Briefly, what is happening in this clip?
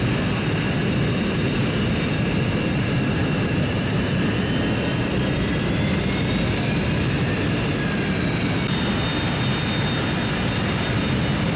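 Military jet engines running at taxi power on the apron.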